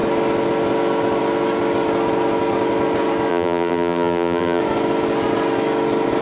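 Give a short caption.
Dual-action (DA) sander running at a steady whine while lightly sanding the frame.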